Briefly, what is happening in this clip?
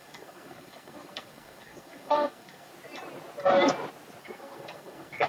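Near quiet, with a few faint, irregularly spaced clicks and short scuffs.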